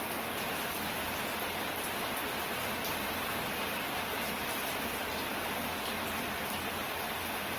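Steady rain falling: an even hiss with scattered single drops ticking.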